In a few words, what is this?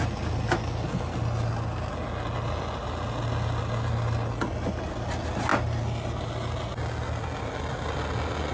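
propane torch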